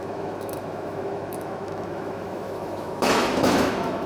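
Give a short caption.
A steel angle square clanking and scraping on a steel welding table as it is set down and pushed against the corner of an angle-iron frame.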